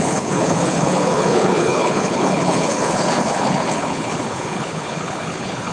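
Vintage two-axle electric tram of the Lisbon Remodelado type running along street rails amid street noise, with a thin steady squeal of wheels on the rails for a few seconds.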